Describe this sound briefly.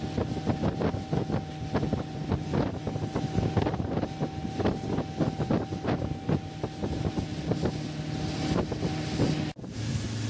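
A small fishing boat's engine running steadily under way, with wind buffeting the microphone and water rushing along the hull.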